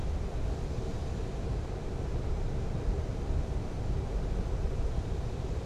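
Steady rush of air around a glider's cockpit in flight: an even noise with a heavy low rumble and no engine note.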